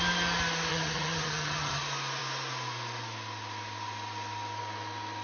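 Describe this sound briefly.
Milwaukee M18 cordless random orbit palm sander running free in the hand, a steady motor hum and whir.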